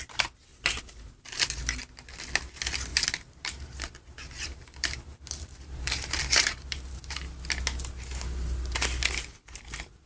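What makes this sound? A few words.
cables handling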